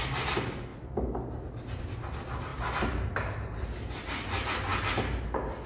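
Raw edge of an MDF offcut block rubbed back and forth along the edge banding of a black MDF panel: a dry scraping in repeated strokes, with a few light knocks. The block is smoothing off the sharp leftover edge of the freshly trimmed banding tape.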